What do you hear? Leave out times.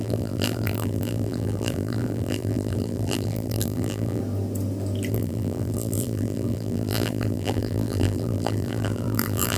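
Close-up chewing of a crunchy salad of lettuce and apple, heard as scattered small crisp crunches and mouth clicks. Underneath runs a steady low hum.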